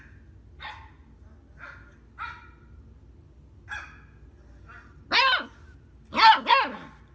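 A dog barking: one bark about five seconds in, then two quick barks a second later, after a few faint short sounds.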